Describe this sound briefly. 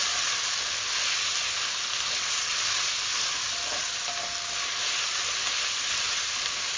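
Chopped onion, sweet pepper, spring onion, thyme, garlic and ginger sizzling steadily in hot oil in an aluminium pot, while a spatula stirs them.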